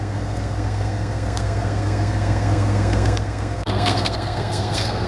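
A steady low mechanical hum that stops about three and a half seconds in, followed by rustling and light handling noises.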